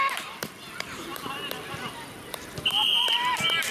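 Players shouting on a football field: a short call right at the start and louder shouts about three seconds in, with scattered sharp taps and clicks between them.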